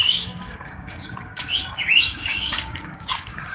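A bird chirping: a few short chirps at the start and a quick run of falling chirps around one and a half seconds in, with scattered light clicks.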